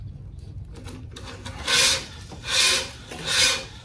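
A tennis string being pulled by hand through the racquet's main strings while weaving a cross string, rubbing against the mains. It comes as three pulls, each about half a second long, starting about two seconds in.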